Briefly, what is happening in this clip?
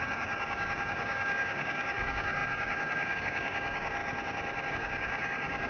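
HO scale model train running along its track, heard from a camera riding on it: a steady small-motor whine over the rumble of wheels on the rails.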